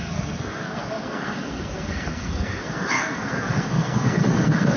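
A bird calling twice, with short calls about three seconds in and again near the end, over a low outdoor rumble that grows louder toward the end.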